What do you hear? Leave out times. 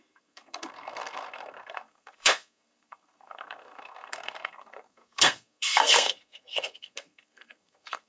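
Small magnetic metal balls clicking against each other in quick rattling bursts as blocks of balls are snapped together.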